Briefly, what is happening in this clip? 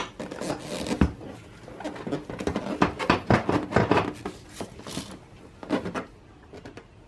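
Motorcycle seat being refitted: scattered clicks and knocks, with a stretch of rubbing and scraping as it is pressed down and pushed into its mounts.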